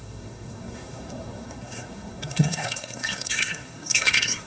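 Water poured from a glass pitcher over a hand, splashing and trickling into a glass bowl of water in three short spells in the second half.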